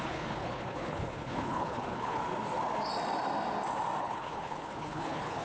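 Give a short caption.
Racquetball rally on an indoor court: the ball cracks off racquets and walls a few times over a loud, steady rushing noise.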